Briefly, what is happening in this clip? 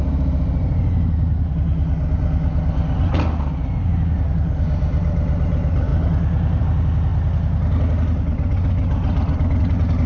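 Harley-Davidson Low Rider S's Milwaukee-Eight 114 V-twin running through a Two Brothers 2-into-1 shorty exhaust while riding.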